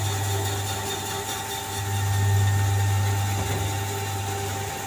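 Screw-type livestock feed mixer running, its screw turning the feed: a steady machine hum with a few steady tones over it, a little louder about two seconds in.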